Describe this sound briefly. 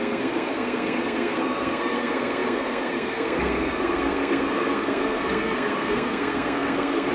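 Xiaomi Mi Robot Vacuum-Mop Essential running: a steady whir from its suction fan and brushes, with a few light clicks.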